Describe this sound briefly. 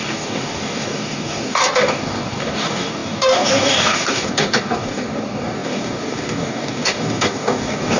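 Metal-repair work on a steel wheel rim: sharp single hammer blows on metal.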